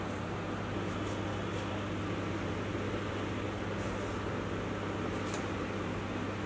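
Steady machine hum: a constant low drone with hiss, and a few faint ticks.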